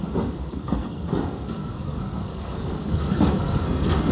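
Narrow-gauge steam tank locomotive, a former Tralee & Dingle 2-6-0T, running with a train of wagons: low rumble and clatter of wheels on the rails, growing louder near the end as it draws closer.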